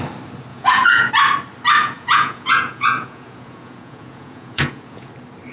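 A dog barking, a quick run of about seven barks over two and a half seconds. A single sharp click follows near the end.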